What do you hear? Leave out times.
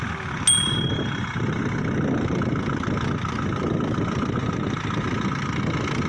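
Mahindra 475 DI tractor's 42 HP diesel engine running steadily under load, pulling a super seeder through the field.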